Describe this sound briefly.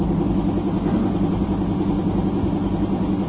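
A faint, steady, low machine-like hum with a few small clicks.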